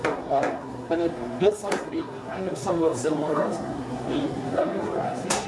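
Kitchen knife chopping on a cutting board: a handful of sharp, irregular knocks, the loudest one near the end, over voices talking.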